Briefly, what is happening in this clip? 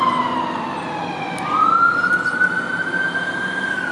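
Fire truck siren wailing on a 2017 Pierce Enforcer tractor-drawn aerial ladder truck as it pulls out and drives off, with the engine running underneath.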